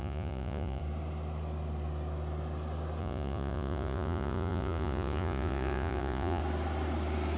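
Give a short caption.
Kubota KX121-3 mini excavator's diesel engine running steadily under hydraulic load while it digs and dumps dirt.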